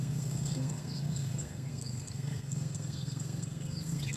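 A steady low drone with a fast, even pulse. Short high chirps repeat faintly above it.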